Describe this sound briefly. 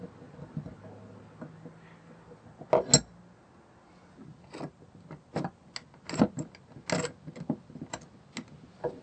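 Steel parts of a Dunlap bench vise clicking and knocking together as they are fitted by hand.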